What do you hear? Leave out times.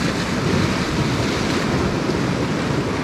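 Sea waves surging and washing back among rocks, with wind noise on the microphone.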